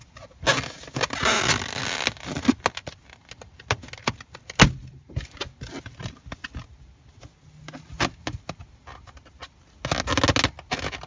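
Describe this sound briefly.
Month-old latex balloons squeezed by hand until they burst.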